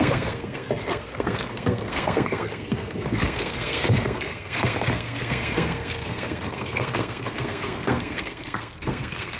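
Plastic carrier bags rustling and crinkling as shopping is packed, with repeated knocks of boxes set down on a stainless steel counter.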